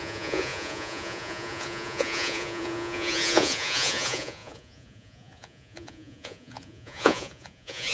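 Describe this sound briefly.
Small electric drive motor and gearbox of a toy RC truck whirring in bursts as it drives and pulls through mud.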